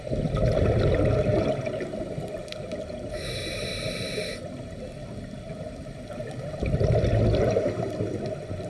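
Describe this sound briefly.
Scuba regulator breathing, heard underwater.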